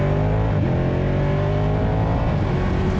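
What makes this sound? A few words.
motorcycle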